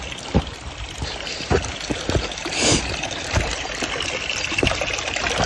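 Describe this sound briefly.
Footsteps crunching over loose scree on a steep path.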